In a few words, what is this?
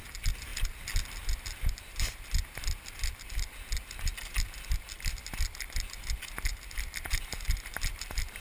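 footsteps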